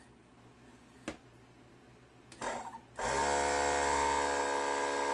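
Small 12-volt air compressor from a train horn kit kicking on suddenly about three seconds in, as its last wire is connected, then running steadily as it starts filling its air tank. A click a little over half a second in and a brief rustle just before it starts.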